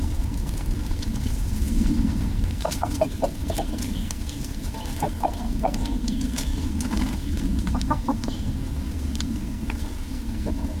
Netzow, Templin, Deutschland - hen-coop, roosters
village Netzow, hen-coop, impressive big roosters carking
(Sony PCM D50, Primo EM172)
Templin, Germany, 18 December 2016